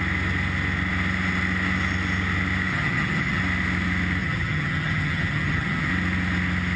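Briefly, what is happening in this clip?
Light aircraft's engine and propeller giving a steady drone in cruising flight.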